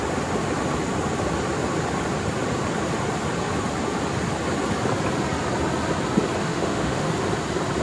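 Mountain stream flowing fast and full after heavy rain: a steady, even rush of water.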